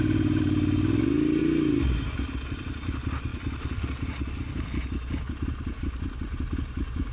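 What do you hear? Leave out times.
Ducati Monster 795's air-cooled L-twin engine heard while riding.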